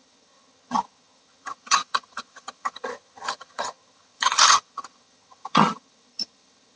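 Handling noise from a flashlight kit's hard plastic and metal parts, the black flashlight and a plastic battery charger: a series of irregular clicks, knocks and rattles as the pieces are picked up, turned over and set down. The loudest knocks come about four and a half seconds in and again near six seconds.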